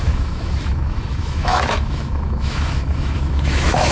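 Boat motor running steadily at slow trolling speed, with two short scrapes or knocks, about two seconds in and near the end.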